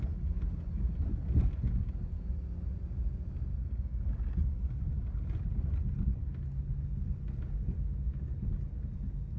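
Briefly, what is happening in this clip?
Vehicle cabin noise while driving a dirt road: a steady low rumble of engine and tyres on the rough surface, with a few short knocks and rattles as the vehicle goes over bumps.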